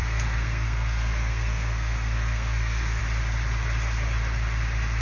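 JCB mini excavator's diesel engine running with a steady low hum.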